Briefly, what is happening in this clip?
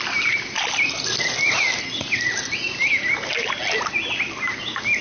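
Canoe paddle strokes dipping into calm lake water, with water trickling and dripping off the paddle at irregular intervals. A small bird chirps in quick repeated notes behind it.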